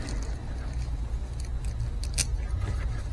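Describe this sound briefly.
Small clicks and handling noise of multimeter test leads and clips being reconnected by hand.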